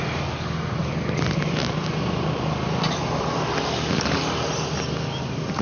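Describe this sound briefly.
An engine running steadily with a low, even hum, against outdoor background noise, with a few light clicks.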